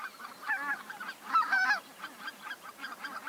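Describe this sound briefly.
Flock of greater white-fronted geese calling: scattered honks with a few loud single calls.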